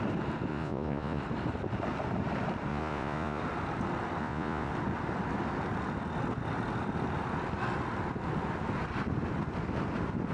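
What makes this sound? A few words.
motorcycle ride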